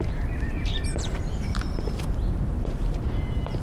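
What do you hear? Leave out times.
Small birds chirping and twittering in short, scattered calls over a steady low outdoor rumble, with irregular sharp clicks throughout.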